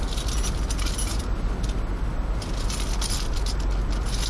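Light jingling in short scattered clusters of high clinks, over a steady low rumble.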